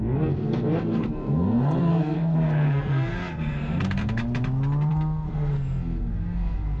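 Car engines revving, their pitch rising and falling several times with overlapping notes. There is a quick run of crackles about three and a half seconds in.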